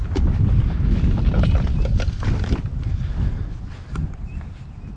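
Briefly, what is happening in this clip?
Wind rumbling on the microphone outdoors.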